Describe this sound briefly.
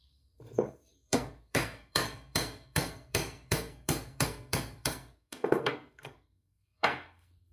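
Hammer blows on metal at a bench vise, knocking a steel pin out of a washing machine gear coupling piece.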